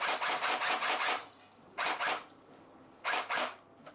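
Tokyo Marui M16 Vietnam electric airsoft gun firing on full auto: a burst of about a second and a half, then two short bursts, each a rapid buzzing run of shots.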